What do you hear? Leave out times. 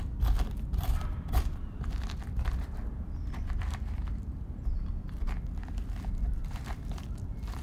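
Metal fork scraping seeds and stringy pulp out of a halved raw spaghetti squash.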